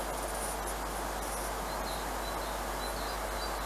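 Small birds chirping, short high calls repeated every so often, over a steady outdoor background hiss with a low rumble.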